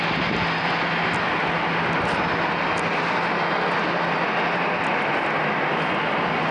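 Steady jet aircraft noise at an airport: an even rushing sound with a constant low hum underneath, a few soft knocks at the very start.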